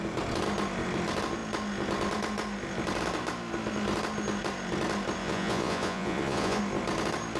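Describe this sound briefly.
Montesa 260 trials bike's two-stroke single-cylinder engine running just after a cold start, its rebuilt engine firing in rapid pulses.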